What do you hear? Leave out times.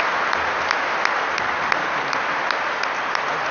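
Audience applauding in a steady patter.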